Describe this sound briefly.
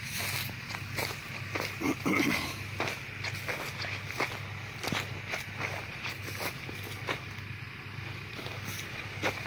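Footsteps on dry soil and stubble: an uneven string of small crunches and clicks, over a steady low hum.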